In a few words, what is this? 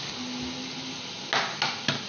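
egg cracking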